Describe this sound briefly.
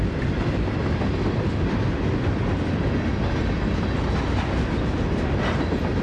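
Freight train passing close by.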